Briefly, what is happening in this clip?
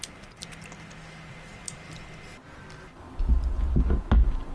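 Soft, close-miked mouth clicks of chewing with the lips closed.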